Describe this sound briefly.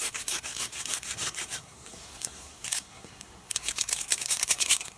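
Plastic food wrapper crinkling and rustling as a macaque bites and tears it open.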